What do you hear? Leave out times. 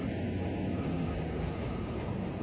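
Steady low rumble of outdoor street noise, with no voices standing out.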